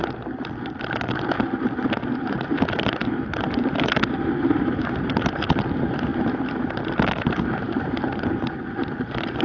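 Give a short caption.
Knobby mountain-bike tyre rolling over packed snow: a steady rolling hum, crossed throughout by short crunches and clicks as the bike goes over bumps.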